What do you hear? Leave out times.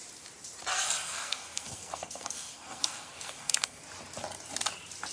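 Cellophane-wrapped trading card packs crinkling and tapping as gloved hands handle and stack them: a run of soft crinkles and light taps.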